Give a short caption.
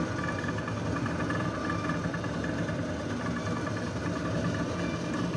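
Steady low rumble and hiss of a steamer pot boiling on a gas burner.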